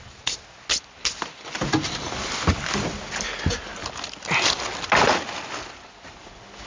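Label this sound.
ladder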